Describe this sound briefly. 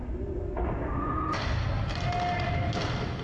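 Live sound of an inline hockey game in a large sports hall: many sharp clacks and thuds of sticks, puck and bodies against the boards, over scattered shouts from players and a low steady rumble.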